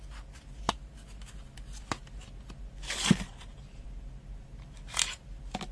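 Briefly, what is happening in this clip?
Cardboard blade packaging being torn open and handled: a string of short tearing, crackling and clicking sounds.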